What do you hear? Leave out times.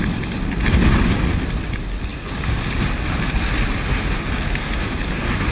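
Choppy water slapping and sloshing against a fishing kayak's hull, with wind rumbling on the microphone.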